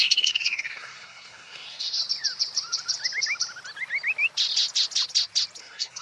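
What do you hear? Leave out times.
Female white-rumped shama calling.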